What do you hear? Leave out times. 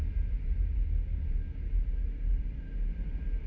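A GE P42DC diesel locomotive moving slowly past at close range, with a deep, steady engine rumble and the train's running gear on the rails.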